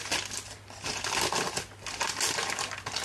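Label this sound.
wrapping paper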